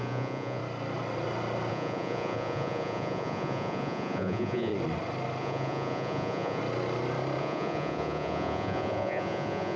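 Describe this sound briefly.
Single-cylinder four-stroke motorcycle engine running at steady revs under way.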